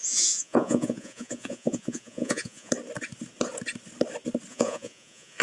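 Bone folder rubbed along the creases of a small cardstock paper bag: a run of quick, short scraping strokes, with a louder burst of noise right at the end.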